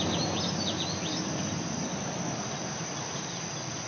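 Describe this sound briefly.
Steady chorus of insects singing.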